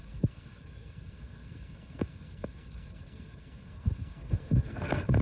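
Handling knocks and low thumps: a few isolated knocks, then a dense run of thumps and clatter over the last two seconds as a hand reaches in and handles the hanging merchandise.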